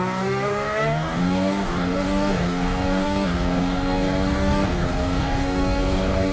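Formula 1 car's 1.6-litre turbocharged V6 hybrid engine accelerating hard at full throttle out of a slow corner. The engine note climbs and drops back at each of four quick upshifts, then holds high and steady at top revs.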